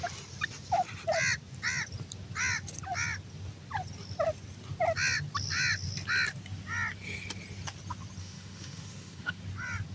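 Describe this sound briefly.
Grey francolin giving soft, short chirping calls, often two or three in quick succession, over a low steady rumble.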